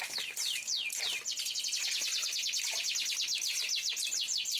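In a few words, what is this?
bird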